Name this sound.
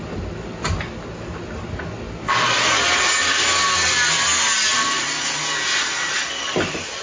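circular saw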